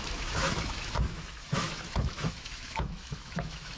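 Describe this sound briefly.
Water running and splashing, with scattered sharp knocks and clatters.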